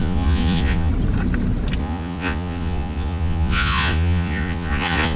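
Biting into and chewing KFC extra crispy fried chicken, the crisp breading crunching close to the microphone. The loudest crunch comes about four seconds in, with a couple of sharp crackles near the end.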